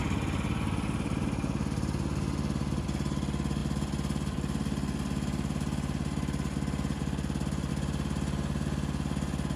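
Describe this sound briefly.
Gasoline engine of a Woodland Mills portable bandsaw sawmill running steadily.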